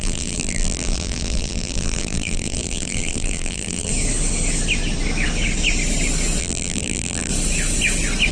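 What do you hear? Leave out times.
Small birds chirping in a dawn chorus over a steady high insect hiss.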